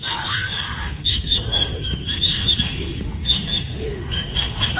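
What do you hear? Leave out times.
Birds chirping in many quick, repeated high calls, over a steady low rumble.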